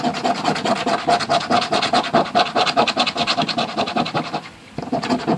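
A penny scraping the coating off the play area of a lottery scratch-off ticket in rapid back-and-forth strokes, with a brief pause about four and a half seconds in.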